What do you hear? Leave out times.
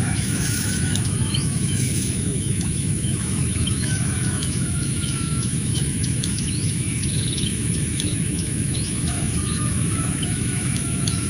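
Outdoor lakeside ambience: a steady low wind rumble on the microphone, with scattered small bird chirps throughout.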